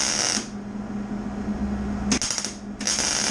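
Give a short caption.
Arc welder laying a series of tack welds on the pie-cut sections of a steel 3-inch exhaust pipe.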